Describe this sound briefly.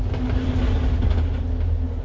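Scania N230UD Enviro 400 double-decker bus driving, heard from inside the passenger saloon: a steady low rumble from its freshly rebuilt Scania five-cylinder diesel with a constant hum, and frequent rattles and clicks from the body and fittings.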